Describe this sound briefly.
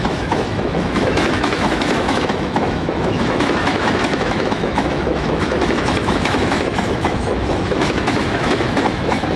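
Freight train container cars rolling steadily past, a loud continuous rumble of wheels on rail with wheels clicking over the rail joints.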